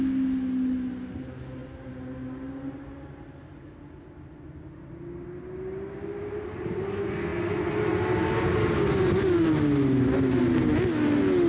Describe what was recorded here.
british superbikes 2002 ... superstock second qualifying ... one point stereo mic to minidisk ...